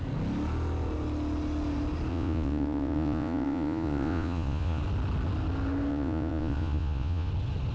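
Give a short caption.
Yamaha MT-07 parallel-twin engine running at road speed, heard through heavy wind noise on the rider's chest-mounted camera.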